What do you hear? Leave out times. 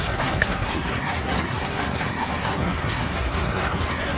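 Steady wind buffeting the microphone over the splashing churn of a pedal boat's paddle wheel in the water.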